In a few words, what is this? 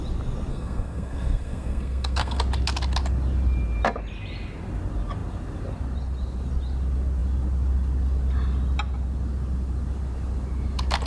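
clicks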